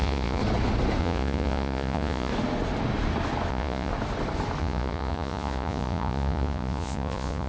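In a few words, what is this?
vehicle engine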